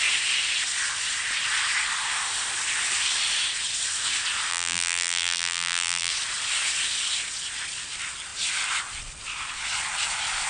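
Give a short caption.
Garden hose spray nozzle jetting water through a foam dirt bike air filter: a steady hiss of spray, rinsing the cleaner and dirt out of the foam.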